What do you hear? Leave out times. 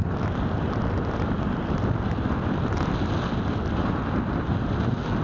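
Steady rush of airflow buffeting the microphone of a keychain camera mounted on an EasyStar 2 RC foam plane in flight.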